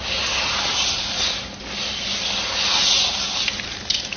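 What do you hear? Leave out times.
Hands squeezing a wet cleaning-powder paste soaked with Pinol and Pinalen pine cleaners.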